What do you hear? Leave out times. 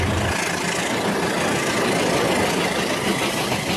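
Toy train running on plastic track.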